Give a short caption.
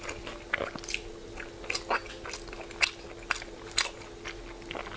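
Close-miked chewing and biting of red-braised pork belly: a steady run of wet mouth clicks and smacks at an irregular pace. A steady low hum runs underneath.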